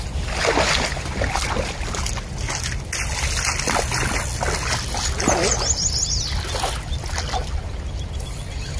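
Riverbank ambience: a low steady rumble with water sloshing and a few small splashes in the shallows, and a bird's quick run of falling high chirps about five and a half seconds in.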